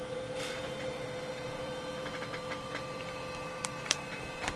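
A steady electrical hum, with a few light clicks and ticks from handling a card binder in the second half, the sharpest pair about four seconds in.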